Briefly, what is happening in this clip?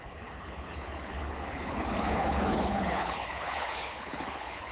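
TGV inOui high-speed train passing through the station.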